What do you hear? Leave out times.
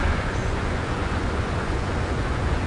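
Steady rush of wind and propeller noise from an electric radio-controlled P-51 Mustang in flight.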